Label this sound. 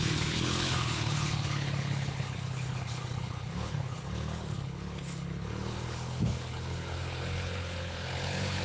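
ATV engine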